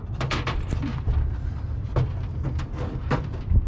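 Scattered light metal clicks and scrapes as a hood pin's threaded base is turned by hand in a hole cut through the hood's sheet metal, over a low rumble, with a thump near the end.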